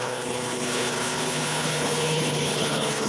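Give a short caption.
A radio-controlled model airplane's small propeller engine running at high revs.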